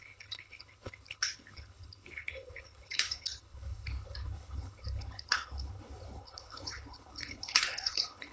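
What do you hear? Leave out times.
Cats chewing dry kibble, an irregular series of sharp crunches.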